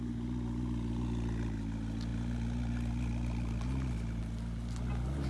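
McLaren's twin-turbo V8 idling steadily, with two brief light revs near the end.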